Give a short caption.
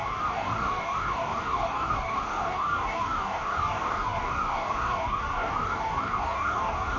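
Several emergency vehicle sirens sounding together at a fire scene, a fast rising-and-falling warble that overlaps and runs on without a break, over the low rumble of engines and traffic.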